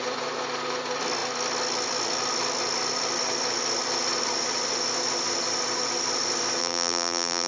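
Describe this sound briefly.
Bridgeport milling machine running, its half-inch end mill cutting a step into a metal vise jaw.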